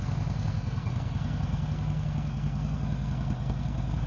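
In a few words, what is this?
motorcycle engine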